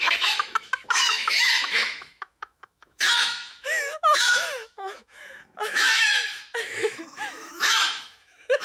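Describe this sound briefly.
A person laughing hard in repeated bursts.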